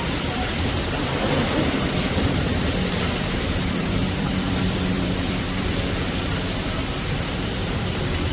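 Steady low rumble and hiss with a faint low hum.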